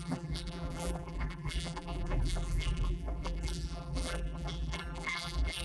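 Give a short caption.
Close-miked mouth sounds of people chewing goat meat.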